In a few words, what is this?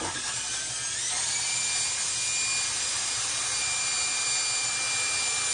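electric motor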